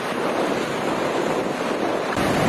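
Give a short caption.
Ocean surf breaking and washing in, with wind rumbling on the microphone; the rumble and overall level jump up and down abruptly several times.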